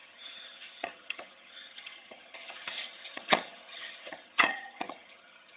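Kitchen utensils and a bowl clinking and knocking during food preparation: a series of light taps, with two louder knocks about three and a half and almost four and a half seconds in, the second ringing briefly.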